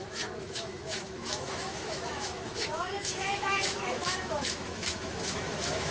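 A blade scraping scales off a large fish in short, rasping strokes, about two or three a second. Voices talk faintly behind it.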